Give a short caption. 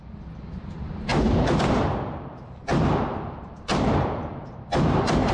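Handgun shots in an indoor shooting range.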